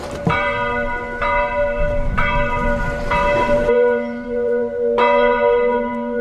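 Church bell tolling. It is struck about once a second, each stroke ringing on into the next, and the strokes come further apart in the second half.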